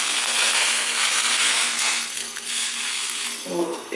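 Disposable plastic gloves rustling and crinkling against the hair as hair dye is squeezed from an applicator bottle and worked into locs, a steady rustle.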